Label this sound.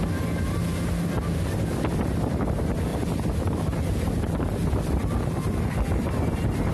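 speedboat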